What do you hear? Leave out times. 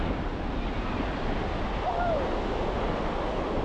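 Ocean surf breaking and washing up on the shore in a steady wash, with wind buffeting the microphone.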